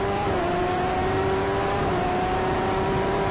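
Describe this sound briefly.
Kawasaki ZX-10R's inline-four engine at race pace.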